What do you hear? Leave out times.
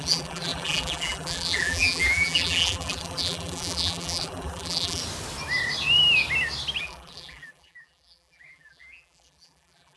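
Songbirds singing, short whistled phrases repeated over and over against a steady low background hum.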